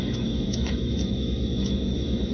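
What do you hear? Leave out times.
Kitten chewing a soft treat, its teeth making small irregular clicks over a steady low rumble.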